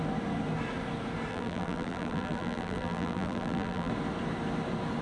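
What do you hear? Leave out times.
Steady hum and rush of a furnace air blower running, feeding a wood-fired melting furnace.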